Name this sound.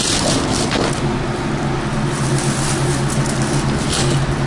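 plastic packaging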